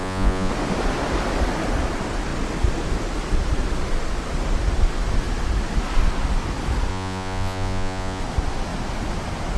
Mountain river, Piatra Craiului Park, Romania
Just walking past the mountain river.